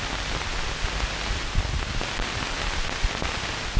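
Film crew's equipment handling noise while a take is being set up: scattered clicks and knocks over a low rumble, with a sharper knock about two and a half seconds in and a few more near the end.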